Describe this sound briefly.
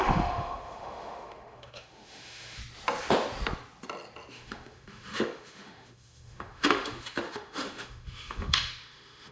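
Base plate of a Sur Ron electric dirt bike being handled and fitted under the frame: irregular knocks, clicks and scrapes.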